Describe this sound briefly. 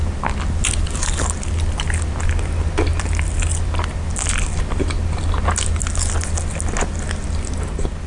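Close-miked eating of grilled chicken by hand: bites and chewing with irregular crisp crunches and sharp wet clicks.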